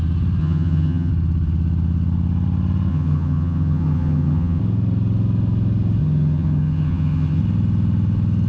The Circuit Office, Oliver's Mount, Olivers Mount, Scarborough, UK - a lap of oliver's mount ...
a lap of olivers mount ... on a yamaha xvs 950 evening star ... go pro mounted on helmet ... re-recorded from mp4 track ...
England, United Kingdom, August 2022